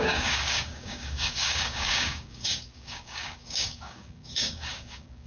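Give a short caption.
Soft rubbing and swishing against the dog's coat.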